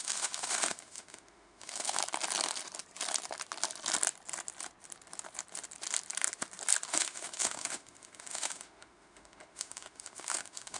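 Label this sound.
card pack wrapper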